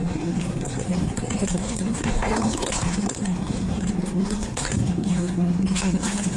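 Clear plastic wrap on a plastic tray of dates crinkling and crackling as it is peeled open by hand, in irregular sharp crackles.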